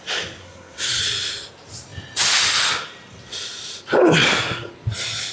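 A man breathing hard through a hard set, in a series of sharp, forceful breaths about once a second. There is a short voiced grunt about four seconds in.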